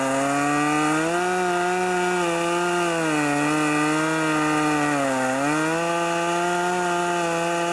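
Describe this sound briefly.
Stihl MS 441 Magnum two-stroke chainsaw with a 36-inch bar running under load in red oak, its engine pitch sagging and recovering a couple of times as the long bar bogs in the cut.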